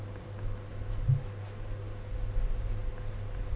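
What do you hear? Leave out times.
Pencil scratching on a paper card as words are written by hand, over a steady low hum.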